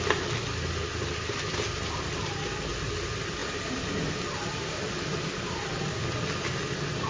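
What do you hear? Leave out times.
Steady sizzling hiss of food cooking in pots on a gas stove.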